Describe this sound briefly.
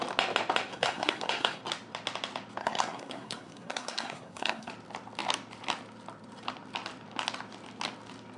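Crinkling of a foil-lined Mountain House freeze-dried food pouch as it is shaken and squeezed to empty the rehydrated filling into a bowl.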